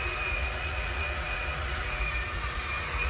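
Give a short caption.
Handheld hair dryer blowing, a steady rush of air with a high whine that wavers slightly in pitch.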